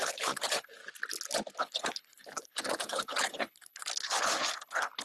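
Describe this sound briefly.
Plastic zip-top bag crinkling and rustling in irregular bursts as it is shaken and handled to coat strips of flank steak in cornstarch.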